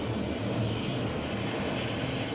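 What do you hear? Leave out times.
Mil Mi-17 transport helicopter idling on the ground with its rotors turning: a loud, steady rotor and twin-turbine racket with a constant high turbine whine.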